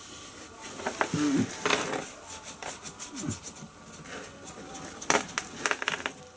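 Paintbrush scrubbing and dabbing anti-corrosion compound onto the rusty lower seam of a car door: irregular scratchy strokes, with a cluster of sharp clicks about five seconds in.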